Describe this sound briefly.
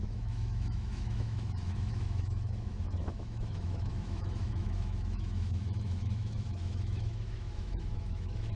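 CN freight train passing close by: its diesel-electric locomotives go by with a steady, low engine drone and rumble.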